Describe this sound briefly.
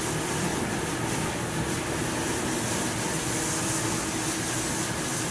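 Polypropylene staple fiber production line machinery running steadily: a continuous low hum and rumble.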